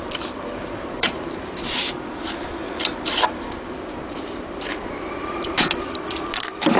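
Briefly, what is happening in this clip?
Irregular clicks, knocks and scrapes of handling at a sewing machine and its wooden cabinet, with the sewing machine itself not running.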